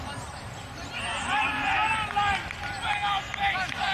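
Voices shouting across a rugby pitch during open play, loud calls starting about a second in, with a few sharp ticks among them.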